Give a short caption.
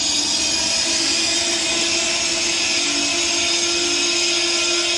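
Intercity passenger train's steel wheels squealing on the rails as the coaches roll slowly through the station, several shrill tones at once over a low rumble.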